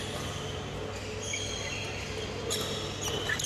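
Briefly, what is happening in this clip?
Badminton rally: rackets striking the shuttlecock in sharp pops.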